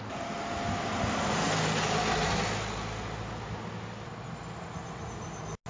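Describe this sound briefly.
Road vehicles passing on a road.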